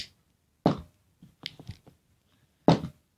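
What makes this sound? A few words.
lighter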